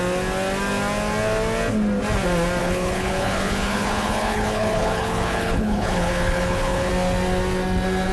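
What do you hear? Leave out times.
Spec Miata's four-cylinder race engine heard from inside the cockpit under hard acceleration.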